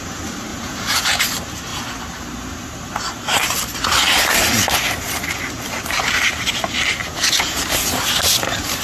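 Pages of a hardcover book being turned by hand: soft paper rustles and swishes with a few light clicks and taps. The longest swish comes about three and a half seconds in.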